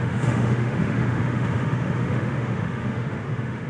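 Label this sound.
car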